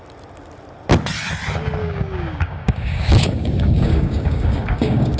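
RPG-7 rocket-propelled grenade fired with a sharp blast about half a second in, the rocket flying off with a whine that falls in pitch. Then comes another sharp crack, a louder blast just after it, and a low rumble under it all.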